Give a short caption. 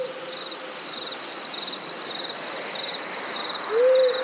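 Night ambience: an owl hooting in pairs over a swelling hiss and a faint insect trill.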